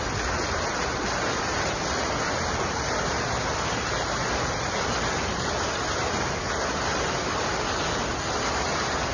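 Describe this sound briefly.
Water cascading from the bowls of a tiered fountain and splashing into its basin: a steady, even rush of falling water.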